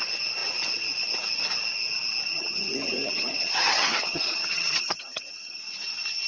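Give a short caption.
Outdoor insect chorus: a steady, high-pitched trill with several constant tones, over light scattered clicks and rustling.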